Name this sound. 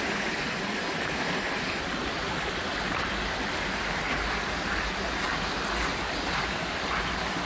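stream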